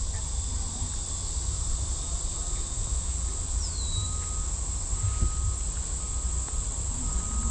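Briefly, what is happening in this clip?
Steady high-pitched drone of insects over a low rumble.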